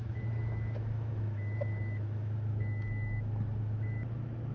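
Toyota Tacoma's engine cranks briefly and starts, then idles with a steady low hum. A dashboard warning chime beeps four times at an even pace, the last beep cut short.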